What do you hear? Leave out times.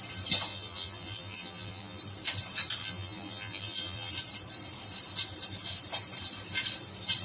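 Pork cheek sizzling and spitting in its own rendered fat in a wok, a dense crackling hiss.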